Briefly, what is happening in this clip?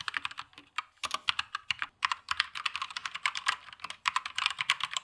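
Fast typing on a Keychron K2 mechanical keyboard, demonstrating three Gateron switch types in turn.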